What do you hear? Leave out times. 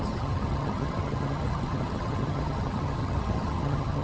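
Flight-deck noise of an Airbus A340-600 under departure power: a steady rush of air with a deep, even drone underneath, unchanging throughout.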